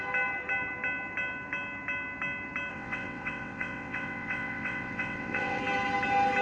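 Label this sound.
crossing bell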